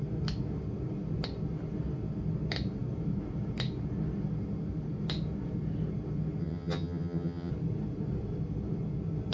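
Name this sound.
flintknapping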